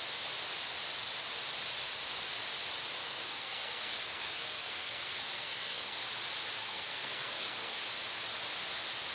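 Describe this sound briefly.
Steady rushing noise, strongest in the upper range.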